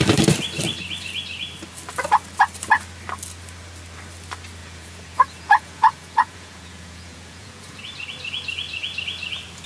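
Wild turkey gobbler gobbling loudly right at the start, then two evenly spaced series of four turkey yelps a few seconds apart. A songbird's quick run of high notes sounds twice in the background.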